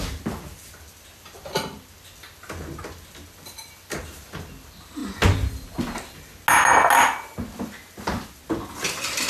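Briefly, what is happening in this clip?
Dishes and utensils being handled and set down while a kitchen counter is cleared: scattered knocks and clinks of bowls, a cutting board and tools.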